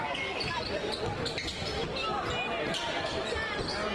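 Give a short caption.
Live gym sound of a basketball game: the ball dribbling on the hardwood floor, sneakers squeaking, and steady crowd chatter echoing in a large hall.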